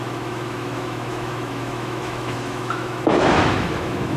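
A Storm Lightning Blackout bowling ball hits the pins about three seconds in: one sudden loud crash of pins scattering that dies away over about a second, after a steady hum.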